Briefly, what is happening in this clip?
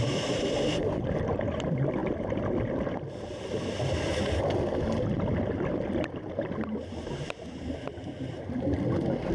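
Scuba regulator breathing heard underwater.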